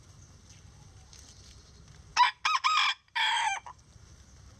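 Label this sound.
chicken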